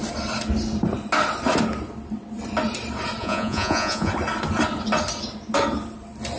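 A curved metal rod knocking and scraping against the steel pipe rails of a hay feeder, giving several sharp metallic clinks with a short ring after each.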